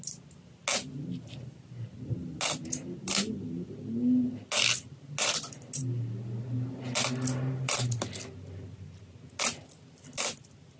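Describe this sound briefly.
Australian $1 coins clinking against one another as they are handled and sorted.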